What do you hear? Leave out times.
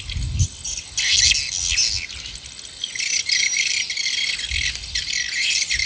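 Insects chirping in a dense, continuous chorus over a steady high-pitched whine, with a few low thumps mixed in.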